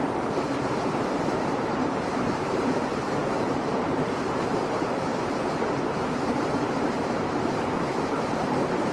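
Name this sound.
stream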